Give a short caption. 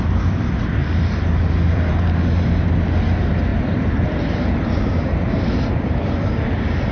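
Steady outdoor rumble with wind noise on the microphone.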